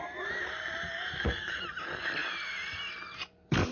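A woman's wheezing, breathless laughter: one long, high, squeaky wheeze lasting about three and a half seconds. A brief pause follows, then a sharp gasp for breath near the end.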